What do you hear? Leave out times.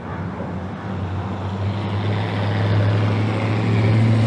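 Norfolk Southern freight train's diesel locomotives drawing closer, a low engine drone that grows steadily louder.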